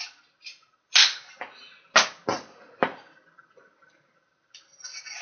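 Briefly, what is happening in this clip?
Scissors cutting suede fringe: soft scratchy snips and rustling.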